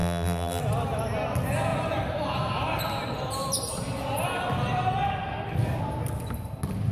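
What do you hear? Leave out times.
Basketball bouncing on a hardwood gym floor during play, with shouting voices of players and onlookers echoing through a large sports hall.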